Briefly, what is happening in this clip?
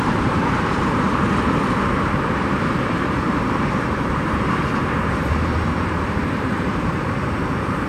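Steady jet engine noise from a Boeing 777-300ER's two GE90-115B turbofans as the airliner rolls along the runway, slowly growing fainter.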